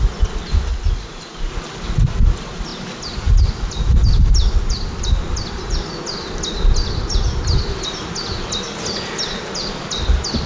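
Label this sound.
bees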